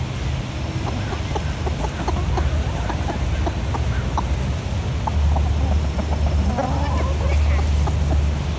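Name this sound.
chicken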